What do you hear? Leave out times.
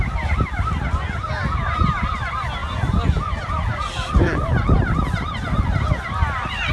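Several emergency vehicle sirens sounding over one another, their tones sweeping quickly up and down, over a low rumble of wind on the microphone.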